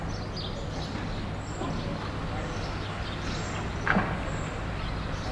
Outside the baker's
Captation ZOOM H6